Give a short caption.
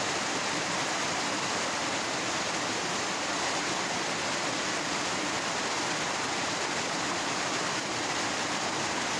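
Small spring-fed stream waterfall pouring over rocks, a steady, unbroken rush of water.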